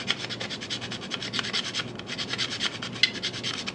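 Quick, repeated scraping strokes of a small metal tool shaving plastic off a plastic model locomotive shell, many strokes a second.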